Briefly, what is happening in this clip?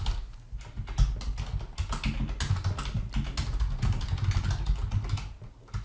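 Typing on a computer keyboard: irregular runs of key clicks with soft low thuds beneath them, broken by short pauses.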